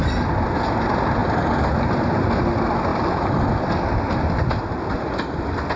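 Class 37 diesel locomotive 37 408 with its English Electric V12 engine running as it moves past hauling its coaches. Wheels click over rail joints several times.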